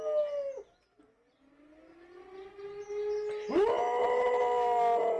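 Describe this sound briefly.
A dog howling.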